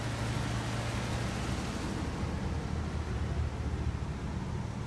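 Diesel engines of a Windhoff track-cleaning multi-purpose vehicle (MPV) running while it stands at the platform: a steady low hum under a hiss, with the hiss fading about two seconds in.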